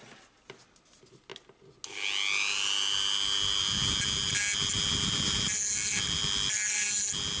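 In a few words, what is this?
rotary tool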